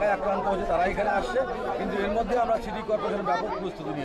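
Only speech: a man speaking Bengali, with other voices murmuring around him.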